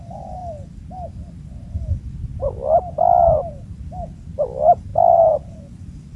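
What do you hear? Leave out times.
Spotted dove (tekukur) cooing.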